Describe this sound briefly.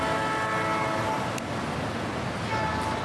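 Diesel locomotive's multi-note air horn sounding a series of blasts over the low drone of its engine: two long, a short and a long, the pattern of a grade-crossing warning, after an earlier long blast.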